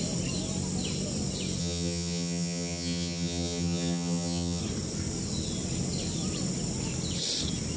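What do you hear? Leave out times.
Steady outdoor background noise with faint animal calls.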